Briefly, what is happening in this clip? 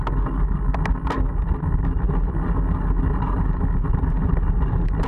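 Mongoose Argus fat bike rolling along a gravel road: a loud, steady rumble of wind on the microphone and tyre noise.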